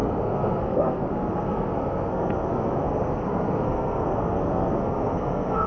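Waterfall water rushing in a steady, even roar, with a brief faint voice about a second in.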